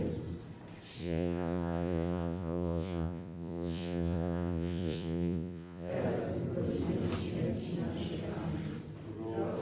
Milk Grotto Church, Bethlehem - Singing, chanting and praying
This church was built upon a cave in which they say Jesus was fed with milk during the first weeks of his life. Today hundreds of religious pelgrims are visiting this place; some of them singing, chanting and praying ritual songs. While I was recording the ambiance, a group of polish tourists came in. (Recorded with Zoom4HN)
יהודה ושומרון, الأراضي الفلسطينية, 29 January, 11:00